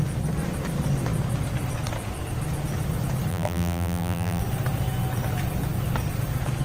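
Insects chirping in a steady, rapid, high-pitched pulsing trill, with a few scattered light ticks.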